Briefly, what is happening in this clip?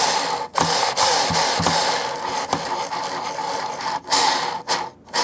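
Ploopy Classic 3D-printed trackball's ball spun hard by hand, a rolling, rubbing noise of the ball on its bearings, at the loudest it can be made to go rather than in normal use.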